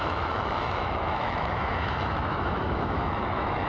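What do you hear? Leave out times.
F-15 fighter jet taking off, its twin jet engines loud and steady.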